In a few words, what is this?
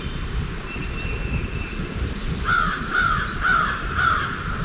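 crow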